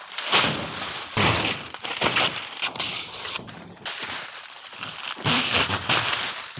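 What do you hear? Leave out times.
Plastic protective film being peeled off a clear plastic roof panel and handled, rustling and crinkling in irregular bursts.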